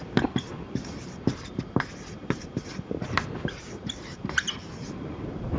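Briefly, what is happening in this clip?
Felt-tip marker writing on a whiteboard.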